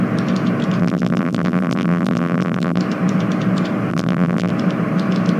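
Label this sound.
clicking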